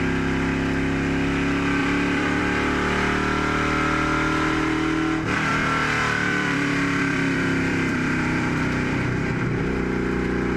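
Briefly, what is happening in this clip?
Race-prepared stock car's V8 engine at full throttle, heard from inside the cockpit over road and wind noise.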